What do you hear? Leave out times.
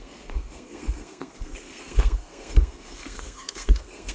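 Mountain bike rolling slowly over paving stones.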